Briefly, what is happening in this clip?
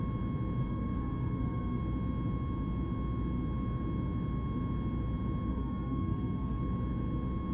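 Boeing 737 MAX 8's CFM LEAP-1B turbofan engines at climb power, heard inside the cabin: a steady, loud deep rumble and rush of air with a high whine holding one pitch.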